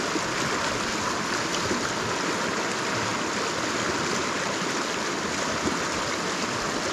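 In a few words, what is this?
river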